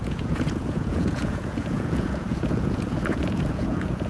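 Wind buffeting the phone's microphone: a steady low rumble with a few faint clicks, as the phone is carried along outdoors.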